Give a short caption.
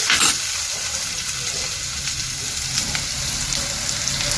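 Sliced shallots, curry leaves and dried red chillies sizzling in oil in a clay pot, stirred with a steel spoon that scrapes and knocks against the pot a few times.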